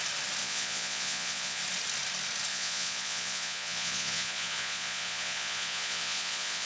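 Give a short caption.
Battery-powered toy Thomas the Tank Engine train from a Takara Tomy track set, its small electric motor running steadily as it travels around its plastic track.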